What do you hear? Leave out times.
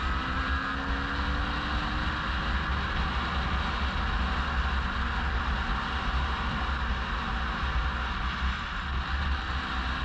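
Steady road and engine noise of a car driving slowly, heard from inside the car, with a strong low rumble.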